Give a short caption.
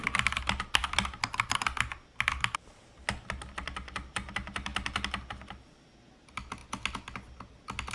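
Continuous fast typing on a stock, factory-lubed Akko 3098B mechanical keyboard with Akko CS Jelly White switches and ASA-profile PBT keycaps.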